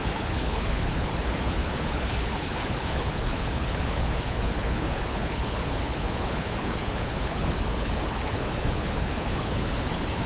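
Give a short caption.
Steady, even hiss of outdoor night ambience, with no distinct thunderclap.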